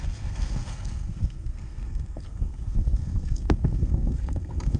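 Wind buffeting the microphone of a camera mounted low on a kayak, with the light splashes and knocks of paddling. There is one sharp knock about three and a half seconds in.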